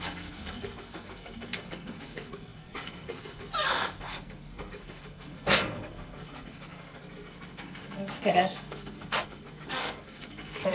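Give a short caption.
A dog panting.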